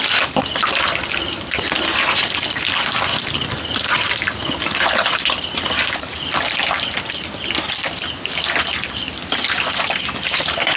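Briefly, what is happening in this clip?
A hand squelching and kneading raw chicken pieces in a wet marinade of egg, flour and spice paste in a steel bowl: continuous irregular wet squishing and smacking, with small clicks of the meat and fingers against the bowl.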